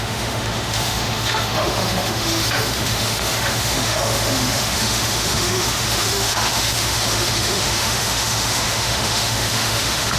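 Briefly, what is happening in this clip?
Sliced onions and garlic sizzling steadily in a nonstick frying pan, stirred with a wooden spoon that gives small scrapes and taps now and then.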